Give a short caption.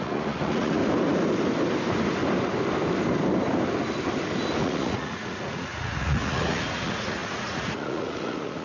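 Wind rushing over the microphone and road and traffic noise from riding on the back of a motorbike in city traffic, a loud rough rumble that changes abruptly a few times.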